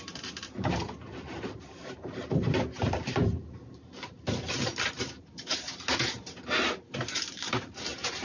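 Small objects on a desk being picked up, moved and set down: irregular knocks, clicks and rustling, with a few duller thumps in the first half.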